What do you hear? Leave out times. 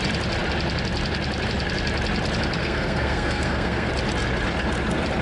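John Deere 1209 mower-conditioner cutting hay behind a Farmall 560 tractor. The tractor engine runs steadily under load with the fast, even rattle of the mower's cutting and conditioning parts.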